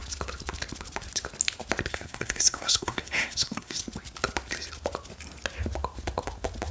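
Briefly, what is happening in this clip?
Close-miked ASMR mouth sounds and whispering without clear words: a fast, irregular stream of clicks and breathy bursts, with hands moving and rubbing near the microphone.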